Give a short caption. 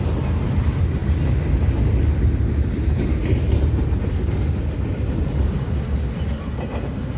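Double-stack intermodal freight cars rolling past.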